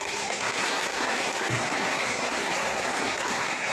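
Audience applauding: many hands clapping in a dense, even patter that starts suddenly and eases off slightly near the end.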